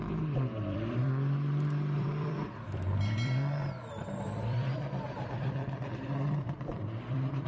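Diesel semi-truck engine revving repeatedly, its pitch sagging and climbing again several times. It is fuelled hard enough to blow thick black smoke from its exhaust stacks.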